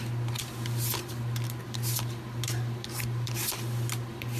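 Pokémon trading cards being flipped through by hand, a short flick or snap of card stock roughly every half second as each card is slid to the front of the stack, over a low steady hum.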